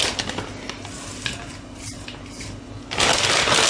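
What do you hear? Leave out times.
A plastic bag crinkling and rustling as slices of kebab meat are shaken out of it into a non-stick frying pan, in several irregular bursts with short pauses between.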